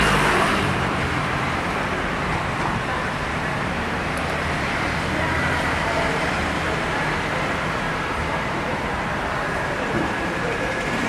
Cianjin District - Garbage truck arrived
Garbage truck arrived, Sony ECM-MS907, Sony Hi-MD MZ-RH1
高雄市 (Kaohsiung City), 中華民國, 29 March